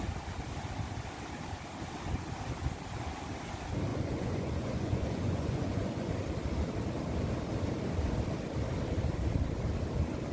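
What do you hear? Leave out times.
Water released through the open spillway gates of Gangapur dam, churning and rushing in a steady dense roar of white water. The tone of the rush shifts abruptly a few times.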